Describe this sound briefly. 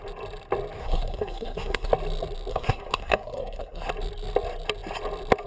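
Mountain bike rolling down a loose, stony dirt trail: tyres crunching over gravel, with the bike and its handlebar-mounted camera rattling in many sharp, irregular knocks.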